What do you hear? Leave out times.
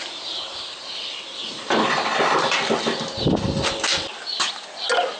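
Sharp mechanical clicks and clacks of a three-pole magnetic contactor, its armature snapping as its top button is pressed and released by hand.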